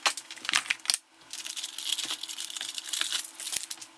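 A few sharp clicks and knocks of kitchen containers being handled, then aluminium foil being pulled off a bowl and crumpled, a dense crinkling for about two seconds.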